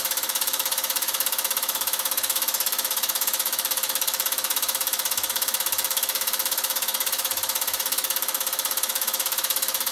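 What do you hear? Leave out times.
Cine film projector running: a steady mechanical whirr with a constant hum and hiss that does not change.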